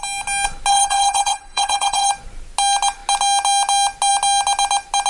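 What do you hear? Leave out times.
Morse code (CW) practice tone: a buzzy, steady-pitched beep keyed on and off in dots and dashes at about 20 words per minute. It spells out a call, 'W2ITT DE NJ7V', with short pauses between words.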